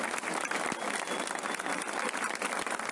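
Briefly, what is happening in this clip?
A crowd applauding: many hands clapping densely and evenly.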